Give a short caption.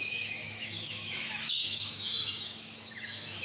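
A flock of aviary parrots, lories among them, squawking and chirping in a dense, overlapping chatter of short harsh calls, with a faint steady hum underneath.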